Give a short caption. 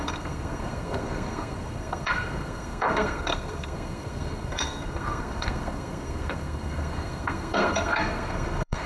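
Scattered sharp metal clicks and clinks, about eight of them at uneven gaps, from a wrench working on the transfer case filler plug as it is tightened.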